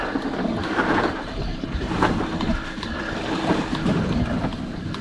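Boat's motor running slow, with wind on the microphone and water around the hull; a steady hum comes in about two seconds in.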